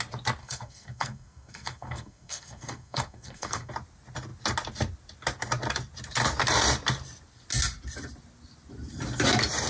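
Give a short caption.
Rapid irregular plastic clicks and taps as a Tyco HO-scale F9A locomotive is worked onto plastic sectional track by hand, its wheels clicking on the rails.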